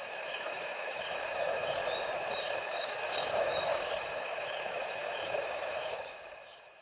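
Water sloshing and churning as an elephant bull wades across a river, over a steady high chirring of crickets. The water sound fades away about six seconds in, leaving the crickets.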